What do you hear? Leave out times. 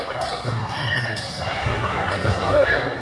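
A basketball being dribbled on a hardwood gym floor during play, with voices of players and spectators echoing in the gym.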